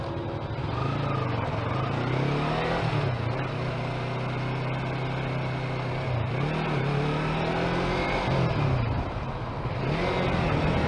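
Motorcycle engine running while riding, its pitch rising and falling several times with throttle and gear changes, and getting louder toward the end.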